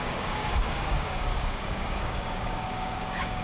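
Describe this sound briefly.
Car engine running steadily with a low rumble.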